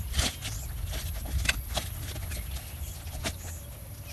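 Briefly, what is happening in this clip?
Dry wooden branches knocking and clattering as they are handled and dropped onto a woodpile, faint and scattered.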